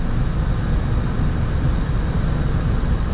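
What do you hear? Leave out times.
Steady low rumble of a moving coach heard from inside the passenger cabin: engine and tyre noise on the road.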